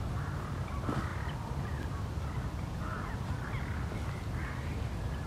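Crows cawing faintly, a string of short calls one after another.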